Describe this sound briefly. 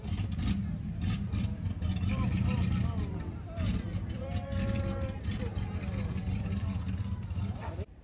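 Engine of a vintage flatbed truck rumbling as it rolls slowly past at close range.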